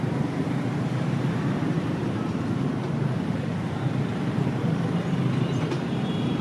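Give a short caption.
Steady street traffic: engines of passing vehicles running.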